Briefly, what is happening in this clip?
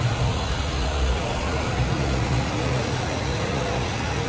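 A steady low mechanical hum with an even hiss of background noise.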